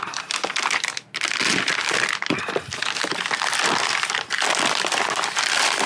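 Clear plastic packaging bag crinkling irregularly as it is slit with a utility knife and pulled open to take out the contents.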